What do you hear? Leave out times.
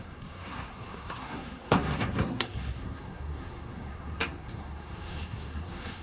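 Wood fire crackling in a sheet-metal stove's firebox.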